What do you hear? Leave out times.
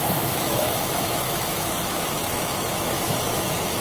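Steady rushing noise aboard a container ship driving through a storm sea: wind and breaking waves blended with the low running hum of the ship.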